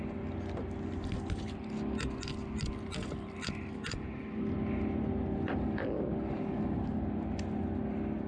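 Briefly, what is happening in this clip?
A boat engine idling steadily, under a series of sharp clicks and knocks as a bucktail hook is worked out of a fluke's mouth.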